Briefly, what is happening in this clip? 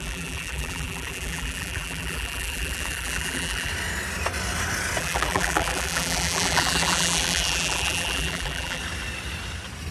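Battery-powered Tomy toy trains whirring along plastic track, a steady high motor whine with the rattle of wheels over the track joints. The sound swells and fades several times as the trains run close by and away.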